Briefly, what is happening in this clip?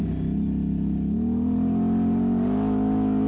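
ATV engine running under way on a dirt trail, its pitch dropping and climbing again several times as the throttle is eased off and opened back up.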